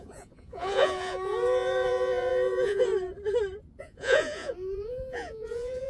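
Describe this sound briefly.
A person wailing and sobbing: long held cries broken by short, gasping in-breaths.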